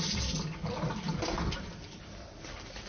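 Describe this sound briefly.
Water running from a tap into a sink, most likely rinsing clay off the toy dinosaurs.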